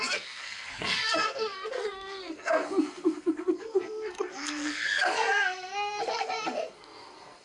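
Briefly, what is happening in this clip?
A toddler girl laughing hard in long, choppy bursts of giggles.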